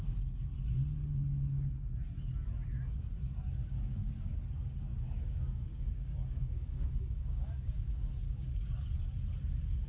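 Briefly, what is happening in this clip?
A steady, low engine rumble that runs on without a break, with brief rises in pitch a few times, under faint chatter of people talking.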